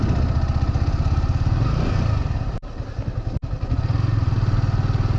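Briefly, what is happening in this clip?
Sport motorcycle engine running at low road speed, its note rising and falling a little with the throttle.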